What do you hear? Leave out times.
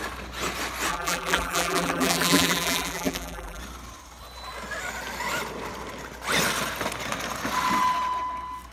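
Traxxas X-Maxx 8S RC monster truck's brushless electric motor whining and its tyres rushing over asphalt in four bursts of driving, run with one tire blown wide open.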